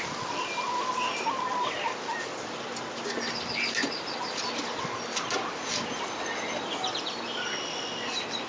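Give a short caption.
Soft bird chirps and short trilled calls from the chicken flock, with a few sharp clicks.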